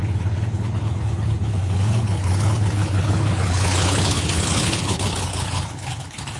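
Vintage drag-racing pickup truck's engine running loud with a deep, steady note. It turns harsher about three and a half seconds in, then fades as the truck moves away.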